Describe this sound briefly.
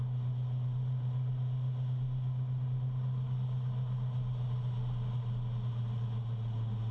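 Suzuki Bandit 650's inline-four engine running at a steady cruise under wind and road noise while the motorcycle is ridden.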